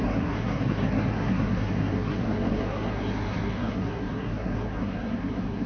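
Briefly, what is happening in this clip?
Diesel engine of an articulated lorry running at a steady low speed as the truck creeps through a tight turn.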